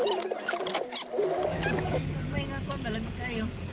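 A road vehicle's engine hum comes in about one and a half seconds in and runs steadily, under people's voices talking aboard, with a few knocks and rattles early on.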